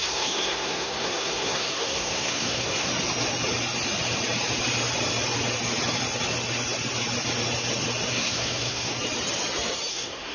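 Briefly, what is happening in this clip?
DeWalt jobsite table saw running and cutting walnut stock for bridle joints.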